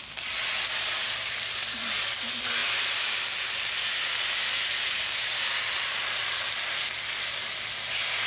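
Shaved beef sizzling loudly on a hot Blackstone flat-top griddle greased with oil and butter, as handfuls of raw meat are laid down with tongs. The sizzle is steady, with a brief dip right at the start.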